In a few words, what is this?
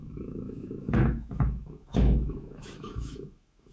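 cat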